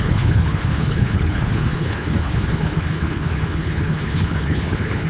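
Interior of a moving service bus: a steady engine drone with road and cabin noise.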